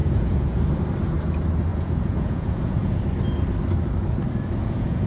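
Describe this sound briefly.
Steady low rumble of street traffic.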